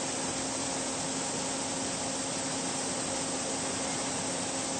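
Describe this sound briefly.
Niigata HN-80C CNC horizontal machining center powered up and running: a steady mechanical hum with one constant tone under an even hiss, unchanging throughout.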